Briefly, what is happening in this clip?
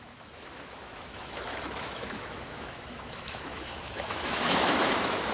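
Sea surf: waves washing in and drawing back in slow swells, four in all.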